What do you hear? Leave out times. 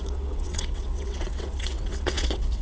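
Close-miked biting and chewing of kernels off an ear of corn on the cob: scattered soft crisp pops and clicks as the kernels burst.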